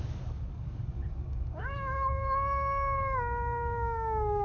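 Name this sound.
cat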